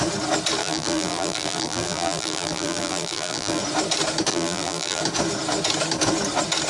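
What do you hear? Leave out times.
Computerized household sewing machine stitching slowly through leather.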